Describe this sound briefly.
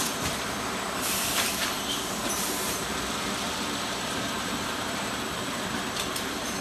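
Shrink-wrap bundling line running: steady blower and conveyor noise from the heat shrink tunnel.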